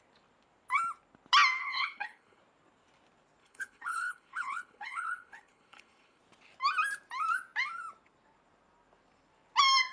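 Puppy yipping and whimpering in short, high-pitched calls that come in little clusters of two to four, with quiet pauses between.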